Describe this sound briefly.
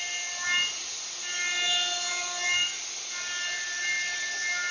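Makita plunge router fitted with a 10 mm straight bit, running at speed and cutting a groove along a pine board in a single pass: a loud, steady whine with the hiss of the cut, swelling a few times as it is pushed through the wood.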